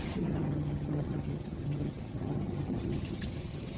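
Thunder breaks loudly about half a second in and rolls on as an uneven low rumble, over heavy rain pouring down.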